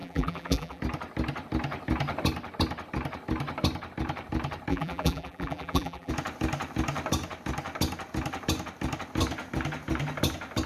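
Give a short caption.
Vintage Lister 3 hp side-valve hit-and-miss stationary engine running.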